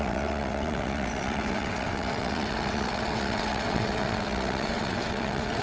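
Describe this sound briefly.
John Deere W50 combine harvester running steadily as it cuts and threshes khapli (emmer) wheat: a constant low diesel engine hum under a broad machine noise that wavers slowly.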